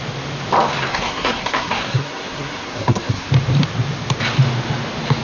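Hammering on a wooden house frame: a few faint, sharp knocks at irregular intervals over a low steady hum.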